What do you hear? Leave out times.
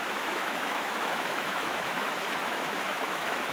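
River rapids.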